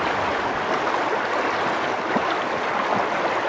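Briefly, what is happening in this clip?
River water running steadily, a constant rushing flow.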